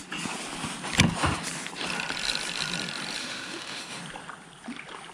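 Fixed-spool fishing reel being wound in, a steady whirring of its rotor and gears, with a single click about a second in.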